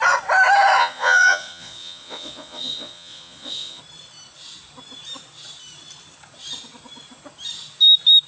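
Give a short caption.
Javan grey-throated white-eye (opior jawa) calling.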